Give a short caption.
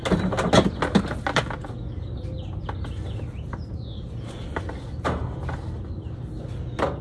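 Clicks and knocks of a circular saw being handled and adjusted with its motor off.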